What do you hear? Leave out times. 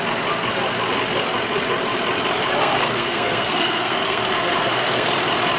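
Emergency vehicle engine idling steadily.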